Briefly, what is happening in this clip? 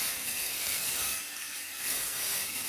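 LEGO Mindstorms NXT servo motors driving a Technic gear train, a whirring, grinding gear noise with a slightly wavering pitch.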